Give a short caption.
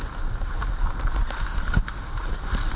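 Rumble and rattle of a mountain bike ridden over a rough, partly frozen forest trail, with heavy wind buffeting on the action camera's microphone. A few sharp knocks from the bike jolting over bumps.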